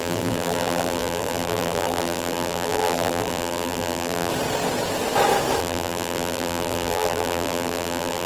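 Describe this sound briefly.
Milling machine running.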